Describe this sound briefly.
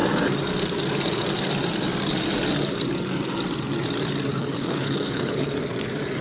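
HengLong M1A2 Abrams RC tank running: a steady, dense engine-like drone mixed with the rattle of its tracks over gravel.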